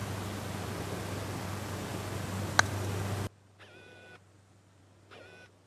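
A single sharp click of a putter striking a golf ball, about three seconds in, over a very faint background hiss. Half a second later the sound drops to dead silence.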